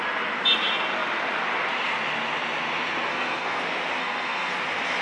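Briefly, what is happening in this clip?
Steady city traffic noise rising from the roads below.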